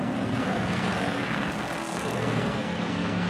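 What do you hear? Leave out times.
Engines of several hobby-class racing pickup trucks running hard around a short oval track, a loud continuous mix of overlapping engine notes rising and falling as the trucks go by.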